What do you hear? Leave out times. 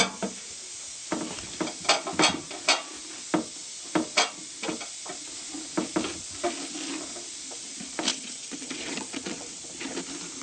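Seeds and stringy pulp being scooped by hand out of a raw pumpkin: irregular wet scrapes and squelches, with sharp little clicks as the scraps drop onto an enamel plate.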